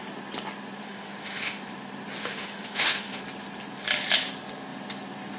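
Hands handling small jewellery-making materials while fetching a press hook for a necklace thread: light rustling and small clicks in several short bursts, the loudest about three and about four seconds in.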